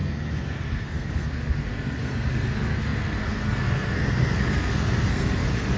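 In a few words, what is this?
engine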